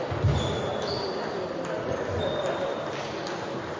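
Table tennis balls pinging off tables and bats from several games at once, a quick, irregular series of short, bright clicks, over a murmur of voices in the hall. One louder thump comes about half a second in.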